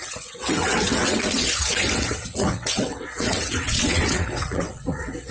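Water sloshing inside a Royal Enfield steel fuel tank and pouring out of its filler opening onto the ground as the tank is tipped, rinsing out rust. The rush of water starts louder about half a second in and surges unevenly.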